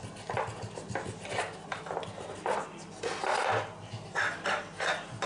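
Plastic parts of a Trixie Flip Board dog puzzle clicking and knocking as a French Bulldog noses at it. The clacks come irregularly, with a louder cluster about three and a half seconds in.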